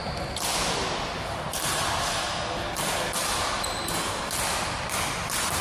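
Badminton racket strikes on a shuttlecock: a string of sharp cracks at irregular intervals, each ringing on in a large hall.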